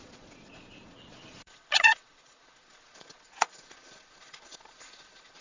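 Plastic cling wrap being peeled off a loaf pan of risen dough: faint crinkling, with a short squeak about one and a half seconds in and a sharp click a second and a half later.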